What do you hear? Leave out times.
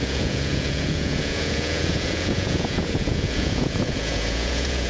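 Vauxhall Frontera 4x4's engine pulling along a rutted muddy track.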